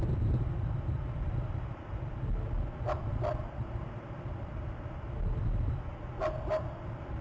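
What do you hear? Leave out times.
Steady low rumble on an outdoor webcam microphone.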